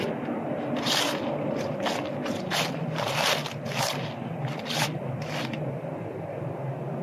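Dry fallen leaves crunching and rustling in about eight short, irregular bursts, like steps through leaf litter on grass, stopping about five and a half seconds in. A steady low rumble lies underneath.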